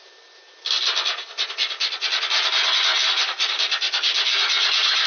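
A hand scratching rapidly at the primer-coated steel wall of a shipping container in a scratch test of a nanocoating applied over the primer. The quick scraping strokes, about ten a second, start about half a second in.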